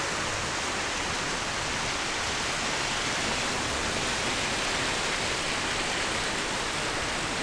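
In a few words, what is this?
ambient noise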